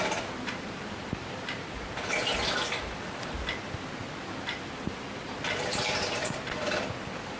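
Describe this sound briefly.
Gloster canary splashing in a clear clip-on bird bath: several short, faint bouts of wing-flicking splashes, with scattered light ticks between them.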